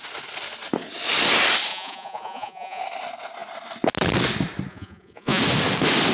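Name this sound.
fireworks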